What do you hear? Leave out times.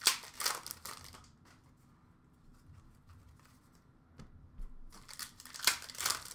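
Trading cards handled in the hands.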